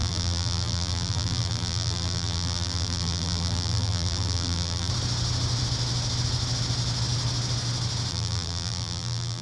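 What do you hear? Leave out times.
A chorus of cicadas buzzing in one steady, unbroken high-pitched drone, with a faint low hum underneath.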